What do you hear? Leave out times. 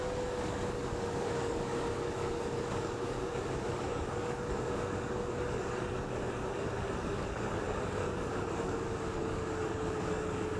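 Steady drone of a heavy vehicle running, with a faintly wavering pitch over a constant rumble and road noise.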